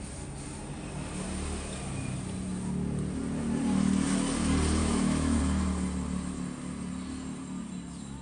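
A motor vehicle passing by: its engine rumble swells over a few seconds, is loudest around the middle, then fades away.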